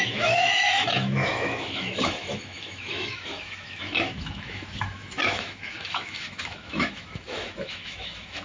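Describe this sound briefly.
Young black pigs grunting and squealing.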